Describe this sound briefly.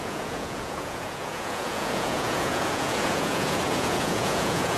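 Rushing water.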